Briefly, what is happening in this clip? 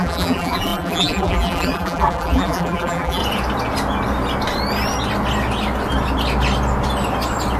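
Cage birds chirping: many short, scattered high calls over a steady low hum.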